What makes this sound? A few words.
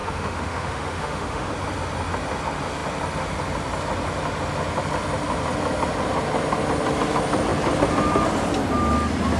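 heavy machinery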